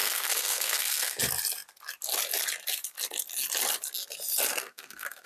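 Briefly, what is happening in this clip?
Plastic snack bag of McDonaldland cookies crinkling and tearing as it is pulled open by hand: a dense run of crackles broken by short pauses.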